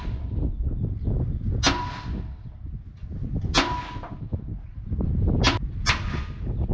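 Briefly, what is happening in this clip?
Sledgehammer blows on the steel chassis frame rail of an accident-damaged Mercedes truck being repaired.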